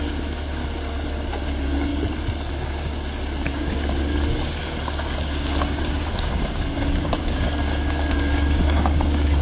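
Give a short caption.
Caterpillar 140M motor grader's diesel engine running as the machine works, a steady drone with a deep rumble that grows louder and eases off several times.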